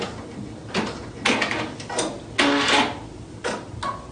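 Embroidery machine stitching a tack-down outline, heard as a faint run of clicks and knocks at roughly two a second.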